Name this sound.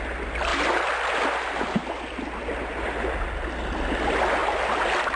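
rushing noise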